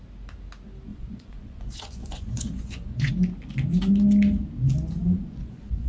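Slime squeezed out of a plastic piping bag: sticky crackles and pops from about one and a half seconds in, with short low squelches that bend in pitch, loudest just past the middle.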